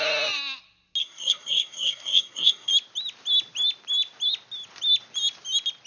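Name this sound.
sheep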